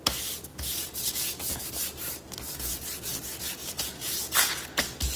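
A hand rubbing back and forth over a folded sheet of paper on a countertop, a run of dry swishing strokes with a couple of sharper ones, pressing the wet paint inside so it prints onto the other half.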